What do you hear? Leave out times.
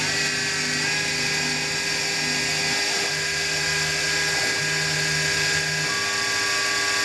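CNC mini mill cutting an aluminium block with an end mill on a slowed first pass.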